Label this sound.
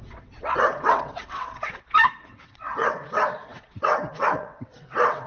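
dog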